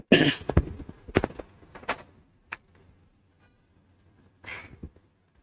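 A string of knocks and thuds, with two short rustling swishes, one about half a second in and one near five seconds, as a person moves about and handles things at a whiteboard.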